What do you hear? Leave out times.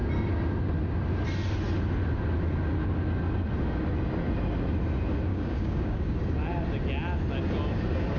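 Freight cars of a mixed train rolling past: a steady rumble of steel wheels on rail.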